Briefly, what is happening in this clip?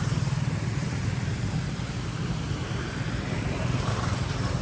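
Road traffic passing by: a steady low engine rumble with several vehicles going past one after another.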